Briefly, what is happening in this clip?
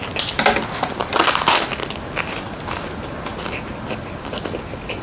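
Close-miked biting and chewing of a slice of Chicago deep-dish pizza, the crisp crust crunching and crackling with each bite.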